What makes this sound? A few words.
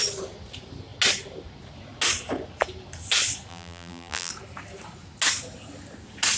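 clack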